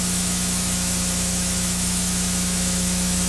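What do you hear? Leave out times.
Steady hiss with a constant low electrical hum and nothing else: the empty soundtrack of a silent home-movie film transfer.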